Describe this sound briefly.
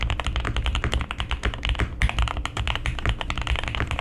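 Fast, continuous typing on a Zuoya GMK67 65% mechanical keyboard fitted with Gateron x EF Curry linear switches and GMK Olive keycaps, the board filled with foam and tape-modded.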